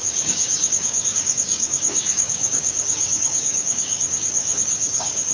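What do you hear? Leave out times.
Crickets trilling: a faint, steady, high-pitched pulsing trill that runs on without a break.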